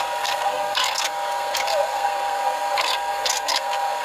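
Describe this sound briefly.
Small hand-handling noises of light electrical wiring.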